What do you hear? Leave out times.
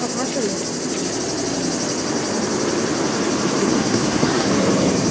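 Steady, high-pitched chorus of insects shrilling with a fast, even pulse, with a fainter murmur of voices underneath.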